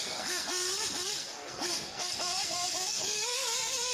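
Small glow-fuel engines of 1/8-scale RC buggies revving, the pitch swooping up and down with each blip of the throttle. Near the end one engine holds a steadier, slowly rising pitch, then stops.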